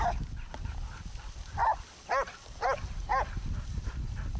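Cur dog barking while working longhorn cattle: one bark, then after a pause a quick run of four barks about half a second apart, over a steady low rumble.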